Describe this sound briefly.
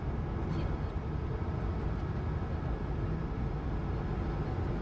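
Steady cabin noise of an Airbus A220-300 on final approach: its Pratt & Whitney PW1500G geared turbofans running and air rushing past the airframe, as a low, even rush with a faint steady whine.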